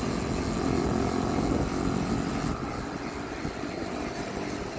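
Wind rumbling over the microphone of a camera on a moving bicycle: a loud, uneven low rumble with street traffic beneath it, easing a little about three seconds in.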